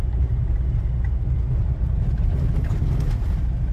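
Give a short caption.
Car driving on a dirt road, heard from inside the cabin: a steady low rumble of engine and tyres on the unsealed surface.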